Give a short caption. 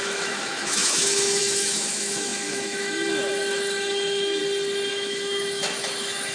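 Biscuit production line machinery running.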